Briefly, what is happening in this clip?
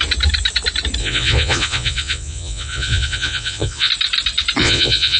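A frog calling from the water's edge.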